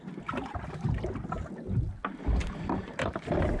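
Water splashing and lapping beside a boat as a small red grouper is reeled to the surface and lifted out, with a few sharp clicks, more of them in the second half, and wind on the microphone.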